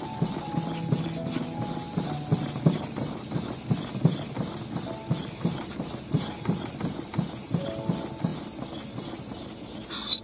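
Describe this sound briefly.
A steel blade being sharpened on a wet whetstone.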